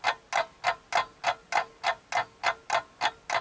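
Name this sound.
ticking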